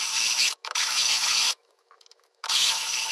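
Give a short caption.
Cordless drill with a step bit cutting through an aluminum truck bed to enlarge a hole.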